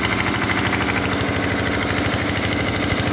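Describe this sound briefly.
Single-cylinder stationary diesel engine running steadily under load, driving a centrifugal blower that sucks rice husk through a flexible hose, with a steady rush of air and husk over the engine's pulsing beat.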